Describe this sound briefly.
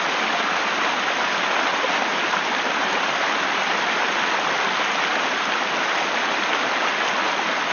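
Rushing river water, a steady, even hiss-like roar with little deep rumble.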